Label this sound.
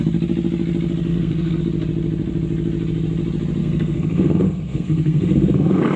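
motorcycle exhaust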